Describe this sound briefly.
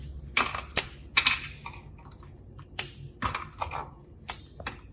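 Walnut pieces being broken up by hand and dropped into a ceramic bowl: light clicks and taps at irregular intervals.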